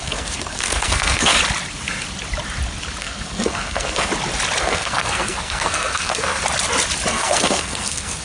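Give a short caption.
Dogs swimming and wading in shallow lake water, the water splashing and sloshing around them in uneven bursts.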